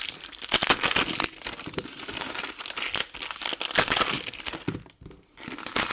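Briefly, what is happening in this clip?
Foil trading-card pack wrappers crinkling and tearing as packs of soccer cards are ripped open and handled.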